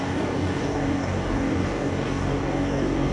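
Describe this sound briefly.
John Deere 1023E compact tractor's three-cylinder diesel engine running steadily as the tractor manoeuvres.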